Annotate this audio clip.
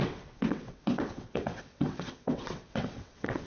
Sound effects > Human sounds and actions
footsteps, fast walk, hardwood01
Recorded with rode nt1
foley, footsteps, hardwood, nt1, Recorded, rode, walk, walking